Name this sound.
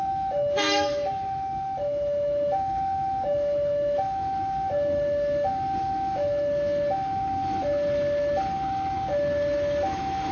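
crossing alarm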